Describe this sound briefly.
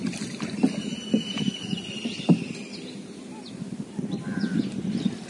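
Water sloshing and lapping against a wooden boat's hull as it is poled through shallow, weedy water, with a couple of light knocks.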